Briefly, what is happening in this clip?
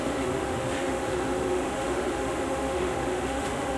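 Hyd-Mech S-20A horizontal band saw running: a steady mechanical hum with several held tones from the blade and drive.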